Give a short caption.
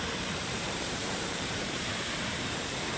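Jet dragster's turbine engine running steadily: a loud, even rush with a thin high whine on top.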